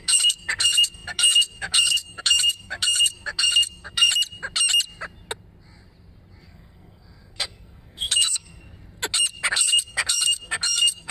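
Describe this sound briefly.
Grey francolins calling. First comes a run of varied short chattering notes.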